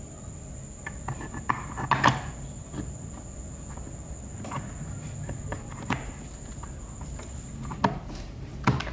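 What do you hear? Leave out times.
Scattered light clicks and taps of an aluminium gear-case cover being handled and seated onto the plastic housing of a Makita MUC400 electric chainsaw.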